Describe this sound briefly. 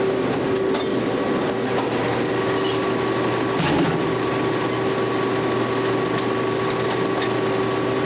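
Film projector running in a projection booth.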